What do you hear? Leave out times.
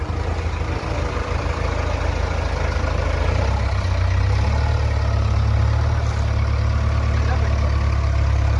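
JCB backhoe loader's diesel engine running steadily.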